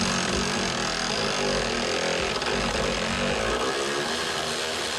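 Power tool starts abruptly and runs steadily under load, spinning off the sway bar link nut on the front suspension, which comes free easily.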